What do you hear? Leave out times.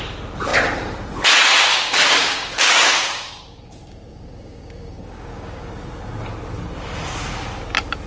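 A rope swung beside a horse, making a series of sharp swishes in two runs.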